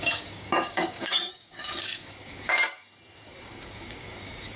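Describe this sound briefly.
Handheld angle grinder cutting through a steel bearing ring.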